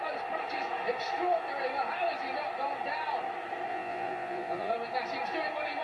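Boxing broadcast sound: a male commentator's voice over steady arena crowd noise.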